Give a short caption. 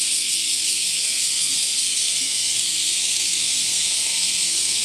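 A steady high-pitched hiss runs on without a break.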